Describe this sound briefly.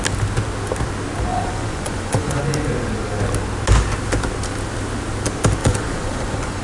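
Keystrokes on a computer keyboard, irregular and sparse.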